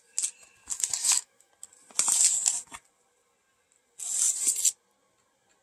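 Padded bubble mailer being torn open, in about five short rips and crinkles with pauses between them.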